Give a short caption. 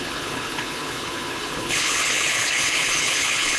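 Kitchen tap running water into a small glass Pyrex bowl.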